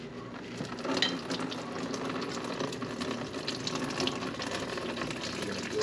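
Water from a clogged kitchen sink drain pouring and splashing out of the drain piping, with scattered clicks and knocks.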